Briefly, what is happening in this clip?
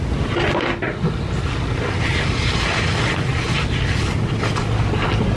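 A person biting and chewing cheese pizza, with irregular wet mouth smacks and clicks throughout.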